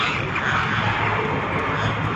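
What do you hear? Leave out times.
A flock of rose-ringed parakeets screeching and chirping while feeding. Short calls overlap throughout.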